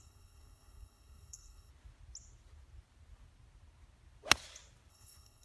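A golf iron striking a golf ball once on a short approach shot, a single sharp click about four and a half seconds in with a brief whoosh trailing after it. A few faint high chirps come before it.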